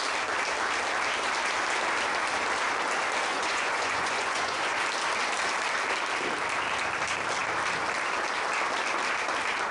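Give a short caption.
Audience applauding: a long, steady round of clapping.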